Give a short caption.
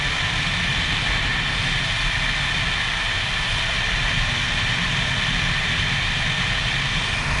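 Gas Gas EC SMR 125 single-cylinder two-stroke engine running at a mostly steady pitch as the bike cruises on the road.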